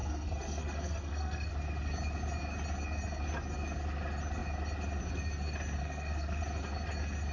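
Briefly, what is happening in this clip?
Truck-mounted DTH borewell drilling rig running steadily while drilling: a constant low drone with a steady high-pitched whine over it.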